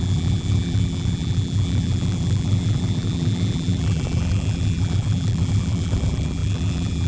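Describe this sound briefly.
Quadcopter's electric motors and propellers whirring steadily in flight, heard from a camera mounted on the craft: a loud, even hum with a high whine above it.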